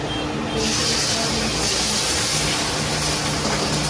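Beaten eggs sizzling in hot oil in a wok. The sizzle comes in sharply about a second in and then goes on steadily.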